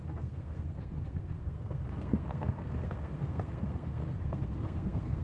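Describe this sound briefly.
Car driving on a gravel dirt road, heard inside the cabin: a steady low tyre and road rumble with scattered small ticks and crunches from the gravel.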